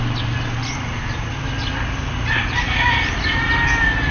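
A rooster crowing faintly in the distance: one long drawn-out call in the second half, with a few short bird chirps before it.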